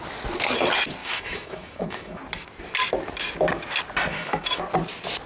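Irregular light clinks and knocks as black aluminum balusters are handled and set against the wooden railing.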